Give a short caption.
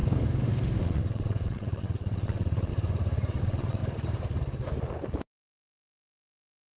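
A motorbike riding along a road, its engine and road noise under heavy wind buffeting on the microphone.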